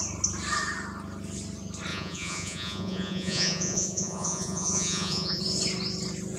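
Small birds chirping, high and thin, with a quick run of chirps stepping down in pitch midway. A steady low hum sits underneath.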